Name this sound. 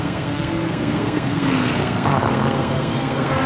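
race car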